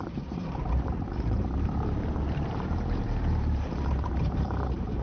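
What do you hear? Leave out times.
Wind buffeting the microphone and choppy waves splashing against a small open boat.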